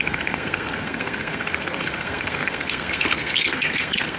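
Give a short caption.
Indian Runner ducklings peeping softly in a fast trill while paddling in shallow bathtub water, with small patters and splashes.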